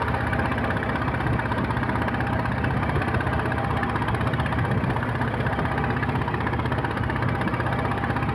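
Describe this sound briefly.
Engine of a wooden passenger boat running steadily under way, with water rushing and splashing along the hull.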